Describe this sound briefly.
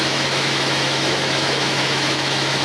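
Interior noise of a KiHa 47 diesel railcar: the steady running din of the cabin.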